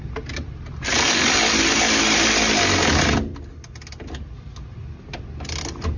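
Cordless power wrench running a nut down onto a lift-bracket bolt, a burst of about two seconds that starts about half a second in and cuts off. Light metallic clicks of the socket and hardware around it.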